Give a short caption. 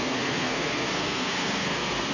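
PP plastic-film crushing and washing line running: a loud, steady mix of machine noise and rushing wash water, with a low motor hum underneath.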